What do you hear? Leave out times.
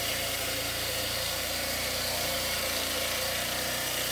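Engine-driven portable circular-blade sawmill cutting through logs: the engine runs steadily under load beneath the rasping whine of the blade in the wood. The sound changes abruptly several times.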